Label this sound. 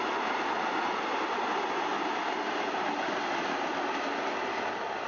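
train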